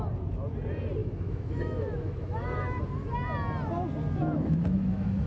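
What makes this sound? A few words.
boat motor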